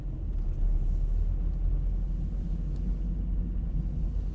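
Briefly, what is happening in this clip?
A car driving slowly, heard from inside the cabin: a steady low engine and road rumble, with a faint engine hum that rises and falls in pitch.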